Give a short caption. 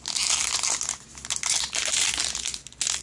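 Shiny foil wrapper of a Topps WWE SummerSlam 2019 trading card pack crinkling in the hands as it is opened, in irregular bursts.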